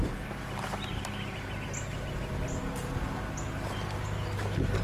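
A car's rear passenger door is shut with a loud thump, followed about a second later by a single sharp click. Faint short chirps sound over a low steady hum, and a softer thud comes near the end.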